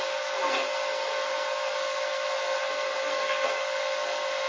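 Steady electric blower-fan whir with a constant hum, with two faint light taps about a second in and again after three and a half seconds; no welding arc is heard.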